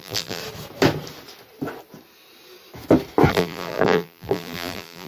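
Cardboard shipping box being opened by hand: irregular scrapes, rustles and knocks on the cardboard as the taped top is worked open. The loudest come about half a second in and again around two and a half to three and a half seconds in.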